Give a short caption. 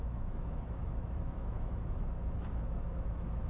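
MAN TGX 18.440 truck driving: a steady low diesel engine drone with road noise.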